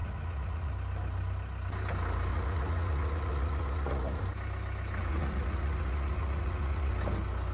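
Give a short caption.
JCB 3DX backhoe loader's diesel engine starting after a few scattered knocks.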